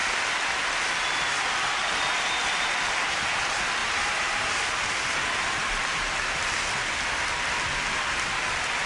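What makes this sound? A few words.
audience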